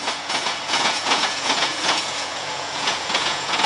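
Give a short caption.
Freight train wheels pounding across a railroad diamond crossing.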